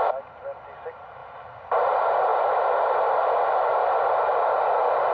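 Band-limited static from an Icom ID-4100 transceiver's speaker as it receives the TEVEL-5 satellite downlink with no clear voice: a short loud burst, a quieter stretch, then steady loud noise from about two seconds in that cuts off suddenly just before the end.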